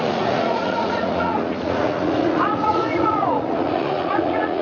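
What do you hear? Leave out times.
Speedway race cars on a dirt oval, engines running hard the whole time, their pitch rising and falling as cars pass and back off for the turns.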